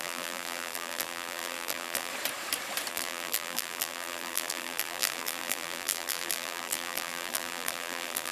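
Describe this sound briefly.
Steady rush of flowing water.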